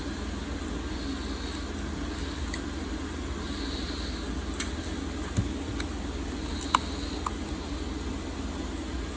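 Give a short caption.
Handheld hot-air heat gun blowing, softening the adhesive under a phone's back glass.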